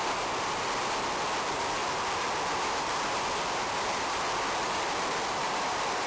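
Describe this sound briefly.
Paducah & Louisville Railway freight train running: a loud, steady roar that does not change.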